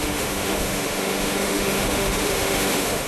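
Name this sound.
engine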